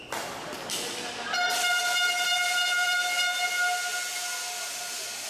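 Spectators cheering and clapping, then a long, steady horn blast that starts about one and a half seconds in and holds for about four seconds before fading.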